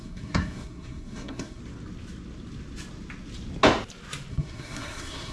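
A kitchen utensil knocking and scraping against a pan as angel hair noodles are stirred through a garlic butter sauce, with scattered light clicks and two sharper knocks, the loudest a little after three and a half seconds in.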